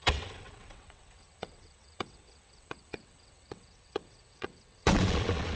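Aerial firework shells bursting: a sharp bang about a third of half a second in, then seven smaller pops spread over the next few seconds, then a much louder boom about four and a half seconds in that rumbles and dies away slowly.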